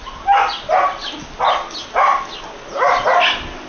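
A dog barking: about six short barks in quick succession.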